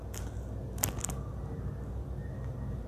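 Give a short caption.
Handling noise from a smartphone being held and turned in the hands.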